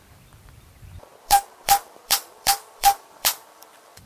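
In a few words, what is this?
revolver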